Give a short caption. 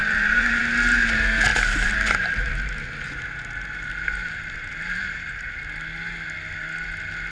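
Snowmobile engine pushing through deep powder.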